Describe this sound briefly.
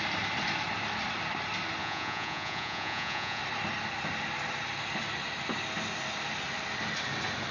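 Old Hitachi hydraulic crawler excavator travelling over dirt: its diesel engine runs steadily while the steel crawler tracks give off scattered clanks and knocks.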